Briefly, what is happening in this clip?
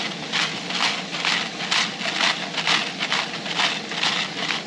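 Ground beef sizzling in a skillet on a propane camp stove, a steady frying hiss.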